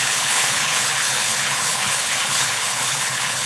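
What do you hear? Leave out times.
Numbered balls tumbling and clattering inside five hand-cranked stainless-steel wire lottery drums turning at once.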